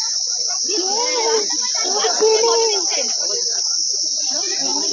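Steady, high-pitched buzzing chorus of insects, with indistinct voices in the background.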